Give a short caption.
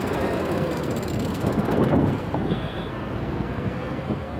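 Busy road traffic: vehicle engines running and passing.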